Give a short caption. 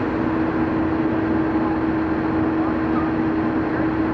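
Steady mechanical drone of running engines with a constant, unchanging hum.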